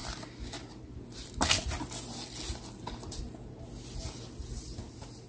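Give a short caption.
Rubber-gloved hands handling a printed cardboard card and a cardboard toy box: soft rubbing and light taps.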